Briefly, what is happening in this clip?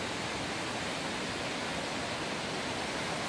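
Låtefossen, a twin waterfall in heavy flow, with a steady, dense rush of falling water that stays even throughout.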